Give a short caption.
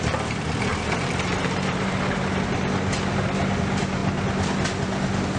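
Vintage farm tractor engines running steadily at low speed as the tractors drive past one after another, the engine note shifting a few times as different tractors go by.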